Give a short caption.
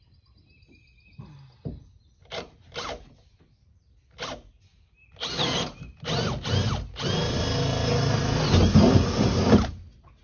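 Cordless drill boring pilot holes through the coop's wooden wall siding. There are a few short bursts.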